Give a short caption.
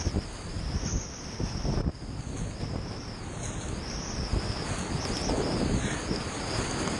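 Whitewater rapids rushing and splashing loudly and steadily around a kayak, picked up close to the water.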